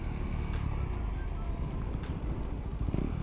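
KTM Duke 390's single-cylinder engine running as the motorcycle slows down in traffic, heard from the rider's seat over a steady rumble.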